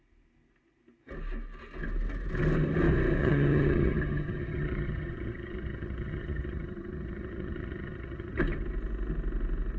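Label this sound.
ATV engine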